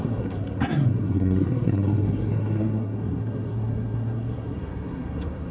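Small Mazda car's engine heard from inside the cabin, running under load with a steady drone that eases near the end. There is a short sharp sound about half a second in.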